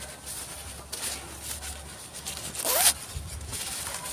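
Nylon tarp stuff sack rustling and rasping against a hiking backpack as it is pushed in, with the loudest rasp about three seconds in.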